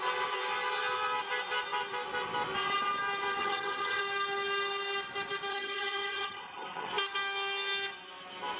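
Several vehicle horns, truck air horns among them, honking together in long overlapping blasts, with brief dips about six and a half and eight seconds in.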